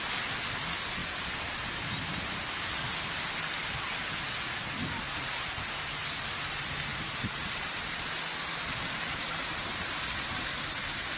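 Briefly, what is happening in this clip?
Small waves breaking and washing up a sandy shore: a steady hiss of surf.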